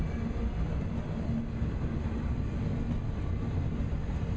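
Trailer-carrying flatcars of an intermodal freight train rolling steadily past: a continuous rumble of steel wheels on the rails.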